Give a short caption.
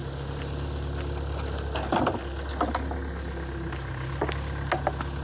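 Tracked excavator's diesel engine running steadily, growing louder as it is approached, with a few short sharp knocks over it.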